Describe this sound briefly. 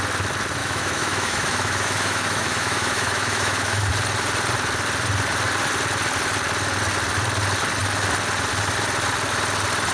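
Motorcycle running steadily while riding, with a constant rushing noise and irregular low buffeting rumbles throughout.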